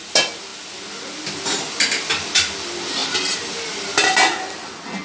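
Metal spatula stirring chopped spiny gourd in an aluminium pot, scraping and clinking against the pot's sides over a faint sizzle. Several sharp clinks come at the start, scattered ones follow, and a louder pair of metal clanks comes about four seconds in.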